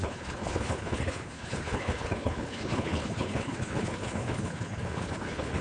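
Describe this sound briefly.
Freight train's wagons rolling past at speed: continuous loud wheel-on-rail noise with a clickety-clack rhythm and a faint steady whine above it.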